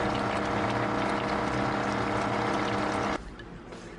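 Steady whirring hum of a fan motor in the kitchen, with faint ticking from the pan of pork afritada simmering on the stove; it cuts off abruptly about three and a half seconds in.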